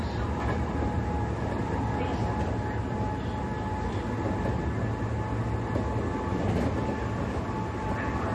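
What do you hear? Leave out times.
Kyoto Municipal Subway 10 series train with armature chopper control running at a steady pace: a constant rumble of wheels and running gear with a steady whine held on one pitch.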